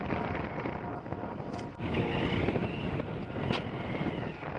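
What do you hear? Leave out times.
Wind rushing over the microphone of a moving motorcycle, with engine and road noise beneath.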